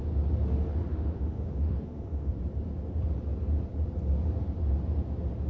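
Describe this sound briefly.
A steady low background hum and room noise, with no distinct event over it.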